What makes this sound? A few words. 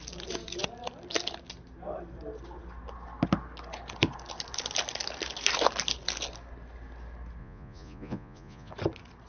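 card pack wrapper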